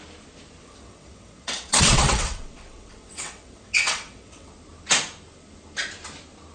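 Knocks and clicks in a small tiled bathroom: one loud thump about two seconds in, then four lighter knocks spread over the next four seconds.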